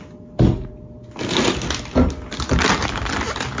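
A sharp thump, then plastic packaging crinkling and rustling unevenly as it is handled.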